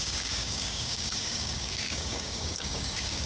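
Water spraying from a garden-hose sprinkler nozzle onto a vegetable bed: a steady hiss, with a low wind rumble on the microphone.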